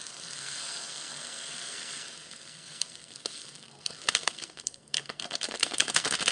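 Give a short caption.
Thin plastic snack bag crinkling in the hands while sprinkles are shaken out of it.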